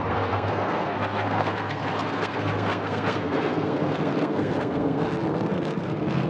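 KAI T-50B Golden Eagle jet trainers, each with a single F404 turbofan, flying overhead in formation, a loud steady jet noise.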